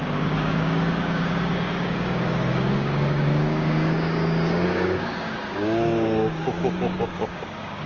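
Diesel engine of a city bus driving past at low speed. Its note rises gradually as it pulls along, then falls away about five seconds in, with voices near the end.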